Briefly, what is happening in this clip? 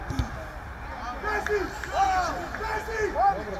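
Footballers shouting short calls to each other across the pitch during open play, with a few sharp knocks from the ball being kicked.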